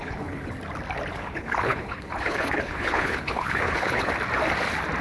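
River water splashing and sloshing, with a few irregular louder splashes in the middle.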